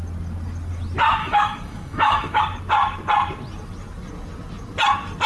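A dog barking in short, sharp barks: two about a second in, a run of four over the next two seconds, and two more near the end.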